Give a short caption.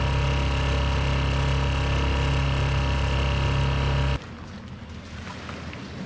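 Boat outboard motor running at a steady speed, loud and even.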